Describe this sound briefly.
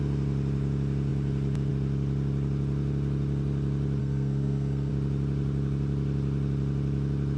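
Nissan Skyline GT-R R32's RB26DETT twin-turbo straight-six cold-starting through a Tomei Expreme Ti titanium exhaust with a Vibrant resonator, heard right at the tailpipe.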